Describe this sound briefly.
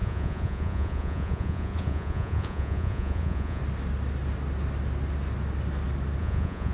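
Steady low hum with an even hiss over it, a constant background drone, with a few faint light clicks about a quarter and half way through.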